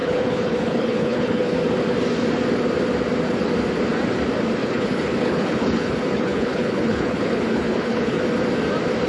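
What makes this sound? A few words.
machinery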